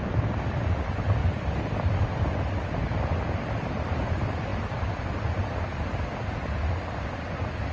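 Steady wind rumbling on the microphone over a hiss of surf on the shore.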